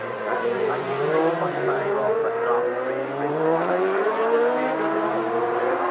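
Racing motorcycle engines at high revs as several bikes go past, overlapping, with their engine pitch rising and falling.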